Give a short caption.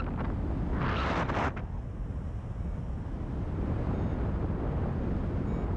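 Wind from the flight buffeting the selfie-stick camera's microphone, a loud, steady low rumble.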